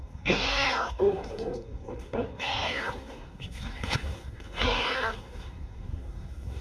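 Domestic cat meowing loudly three times, the calls about two seconds apart.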